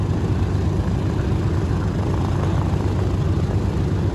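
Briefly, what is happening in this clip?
B-17G Flying Fortress's left-wing Wright R-1820 Cyclone radial engines idling with the aircraft standing still. They make a loud, steady drone with a strong low hum that holds even throughout.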